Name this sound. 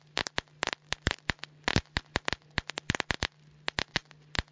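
strobe firework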